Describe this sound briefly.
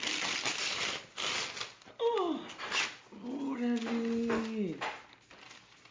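Wrapping paper being torn and crumpled off a gift in several noisy rips, with voices talking in between.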